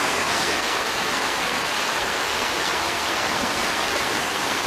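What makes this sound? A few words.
river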